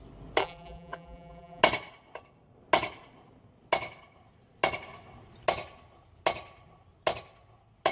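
Repeated hard metal-on-metal blows, about ten of them roughly a second apart, each with a short ring: a long steel bar being driven down onto a Ford Model A rear-end part held on jack stands, to knock a stuck, oiled piece loose.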